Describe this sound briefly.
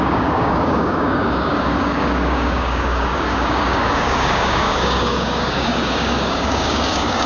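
Road traffic passing close by, heard from an electric scooter riding along a roadside sidewalk, over a steady rush of wind on the microphone.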